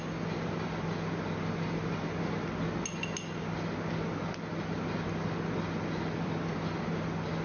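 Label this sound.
bowl clink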